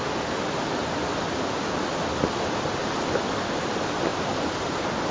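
Mountain stream rushing steadily, with a couple of faint small clicks partway through.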